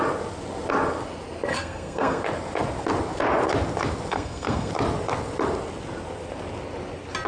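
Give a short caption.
Chef's knife chopping a green bell pepper on a plastic cutting board.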